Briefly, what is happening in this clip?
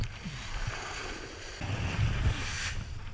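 Wind buffeting a head-mounted action camera and water rushing and spraying under a kiteboard planing over flat water.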